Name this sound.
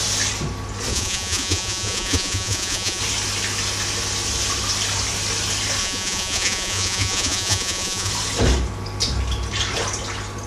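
water tap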